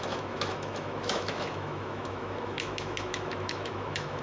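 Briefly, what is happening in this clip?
Light plastic clicks and taps of small toy pieces being handled, a few scattered.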